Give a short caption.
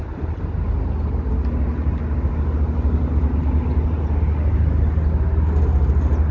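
Wind buffeting the phone's microphone, a low rumble that grows steadily louder, over faint car-park traffic.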